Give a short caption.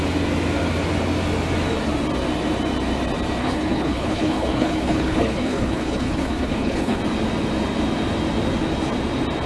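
2004 Gillig Phantom transit bus running, with its Cummins ISL inline-six diesel and Voith D864.3 automatic transmission: a steady low engine drone that swells and eases in stretches, with thin high whines gliding up and down in pitch.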